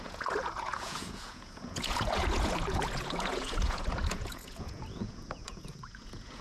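Water splashing and sloshing around a plastic fishing kayak, loudest a couple of seconds in, with a few sharp knocks near the end.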